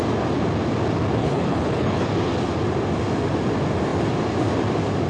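Space Shuttle Main Engine, a liquid-hydrogen/liquid-oxygen rocket engine, firing on a test stand: a loud, steady, unbroken noise of the rocket exhaust, heaviest in the low range.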